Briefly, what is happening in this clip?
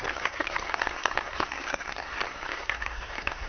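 Audience applauding, many hands clapping.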